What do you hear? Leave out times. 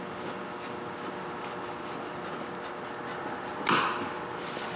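Scattered clicks, taps and rubbing of hand tools and plastic dashboard trim as screws are started with a Phillips screwdriver into plastic clips.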